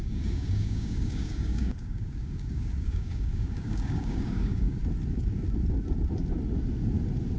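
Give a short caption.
Steady wind rumble on an action camera's microphone while cycling, with road traffic underneath.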